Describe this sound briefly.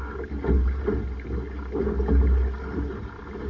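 Water rushing and slapping along a Laser dinghy's hull as it sails through chop, with gusty wind rumbling on the microphone and frequent small knocks from the waves. The sound is dull and low, with little high end.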